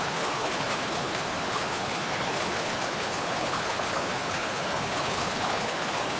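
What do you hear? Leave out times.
Mountain stream flowing: a steady, even rush of water.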